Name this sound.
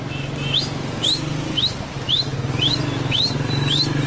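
whistling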